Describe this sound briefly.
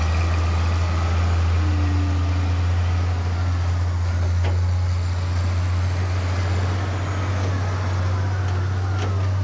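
Heavy diesel engines of a Caterpillar 966F wheel loader and a dump truck running at close range.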